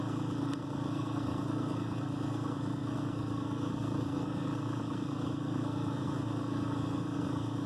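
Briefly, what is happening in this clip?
Kubota B2650 compact tractor's three-cylinder diesel engine idling steadily.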